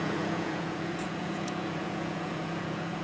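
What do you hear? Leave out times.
Samsung semi-commercial microwave oven running at full power, heating a cup of water: a steady hum from the magnetron and its transformer with the cooling fan's rush. It is drawing 7.6 amps and working normally after its shorted relay was replaced.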